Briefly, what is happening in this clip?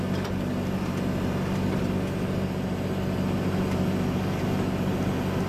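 John Deere tractor's diesel engine running at a steady speed, heard from inside the cab as a continuous hum.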